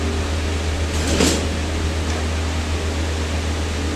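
Steady low hum throughout, with one short scraping rattle of a stainless steel grating panel being handled about one and a half seconds in.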